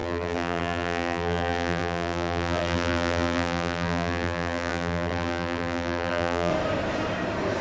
Cl., Medellín, Belén, Medellín, Antioquia, Colombia - Mall Alpes
Se escucha personas hablando, el sonido de bus, el sonido de cosas siendo arrastradas, el viento, música.
Valle de Aburrá, Antioquia, Colombia